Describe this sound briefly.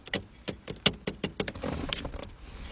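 Screwdriver backing a small Phillips screw out of a steering column's turn-signal mechanism.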